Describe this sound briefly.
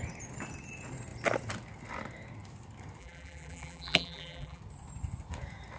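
Bicycle rolling along a tarmac path, a quiet low rumble of tyres.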